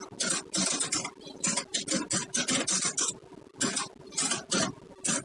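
Typing on a computer keyboard: a quiet, irregular run of key clicks, about four a second, with a short pause midway.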